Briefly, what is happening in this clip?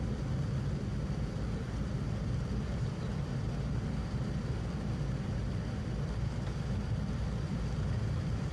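Boeing 787-9 cabin noise during descent: a low, steady rumble of airflow and engines.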